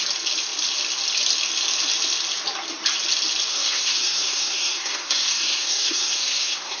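Kitchen faucet running in a thin stream into a stainless steel sink, the water splashing off an African grey parrot bathing under it. The splashing shifts a few times as the bird moves through the stream, with one short sharp sound near the end.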